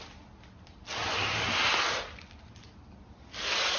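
Heavy electric golf cart motors shifted on their cardboard sheets on a concrete floor, giving two scraping swishes: one of about a second, then a shorter one near the end.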